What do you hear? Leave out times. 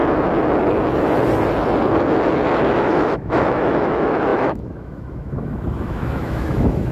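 Wind buffeting the microphone of a moving vehicle, with the vehicle's engine and road noise running underneath.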